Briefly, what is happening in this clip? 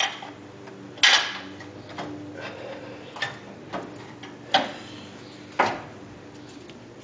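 Scattered metal clinks and knocks of steel bolts being pushed through a steel steering brace and the frame rail.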